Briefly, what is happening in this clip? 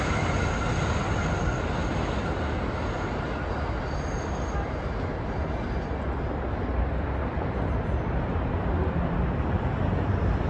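R188 7 subway train running on the elevated steel structure, its wheels clattering and rattling over the rails as it passes and pulls away.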